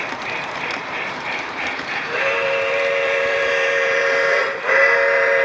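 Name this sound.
train whistle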